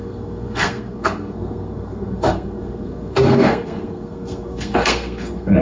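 Spoon and skillet handled at a gas stove: a few light clicks and knocks of metal on the pan, with one louder knock-and-scrape about three and a half seconds in.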